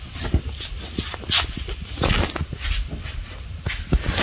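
Scattered light clicks and knocks of plastic frame strips and panel sheets being handled on an LED TV backlight panel, with a sharper pair of knocks near the end.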